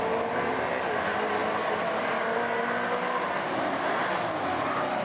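Two pickup trucks' engines at full throttle, drag racing side by side off the start line and down the strip. The sound stays loud throughout, with engine pitch gliding as they accelerate.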